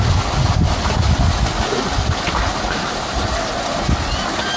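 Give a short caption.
Outdoor ambience by a cattle pen.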